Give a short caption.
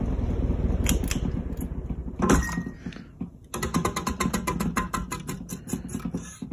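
Casablanca Lady Delta ceiling fan running with its blades spinning.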